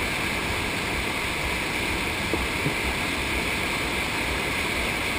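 Shallow rocky stream rushing steadily over stones.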